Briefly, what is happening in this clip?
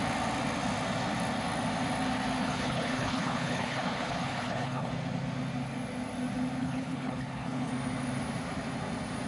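Rice combine harvester running steadily as it cuts and threshes rice: a steady engine drone with a thin high whine above it.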